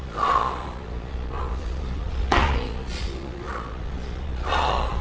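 Kettlebell lifter's set: short, sharp breaths, with a single sharp thud about two and a half seconds in, over a steady low hum.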